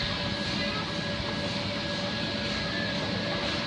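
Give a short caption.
Steady whooshing drone of the electric air blowers that keep the inflatable slide and bounce houses inflated.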